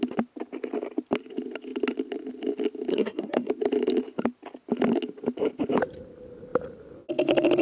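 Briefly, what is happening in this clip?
A small hand carving gouge cuts and scrapes into a wooden relief in quick, short strokes.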